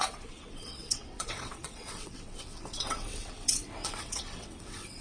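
A few faint, short clicks and taps in a steel mixing bowl as chopped onion is dropped in by hand, the sharpest about three-quarters of the way through.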